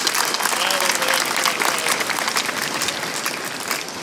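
A crowd applauding, with a short voice about a second in; the clapping thins out near the end.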